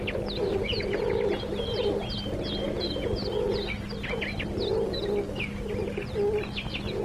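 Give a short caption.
Bird ambience: rapid, repeated chirping of small birds over a low, repeating cooing like doves, with a steady low hum beneath.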